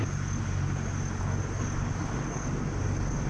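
A faint, steady, high-pitched insect chorus.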